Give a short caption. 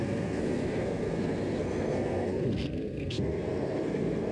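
Yamaha Ténéré 700's parallel-twin engine running steadily while the bike is ridden, under a steady rushing noise.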